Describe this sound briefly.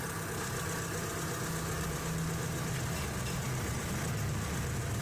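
Hyundai Atoz engine idling steadily, heard up close at the accessory belt just after the fan belt has been doused with water. The owner is testing whether a dry fan belt is the cause of the engine's tek-tek ticking.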